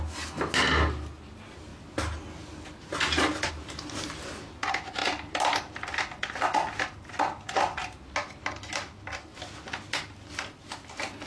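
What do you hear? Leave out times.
Small screwdriver clicking and scraping in the screws of a plastic heater casing as the housing is handled.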